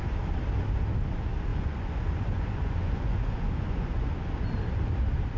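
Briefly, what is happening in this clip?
Car driving along a country lane: a steady low rumble of engine and tyres on the road.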